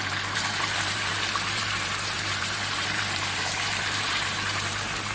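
Meat curry with tomatoes simmering in a karahi on a gas flame, giving a steady, even sizzling hiss.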